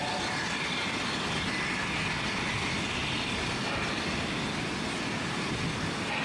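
Steam-hauled train running, a steady rushing noise with one louder short burst near the end.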